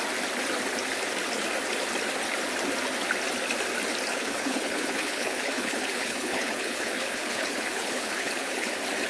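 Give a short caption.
Steady rush of flowing water, like a small stream or runoff.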